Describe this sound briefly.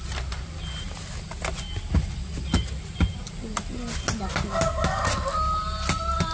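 Thin bamboo strips clicking and clattering as they are woven by hand into a mat.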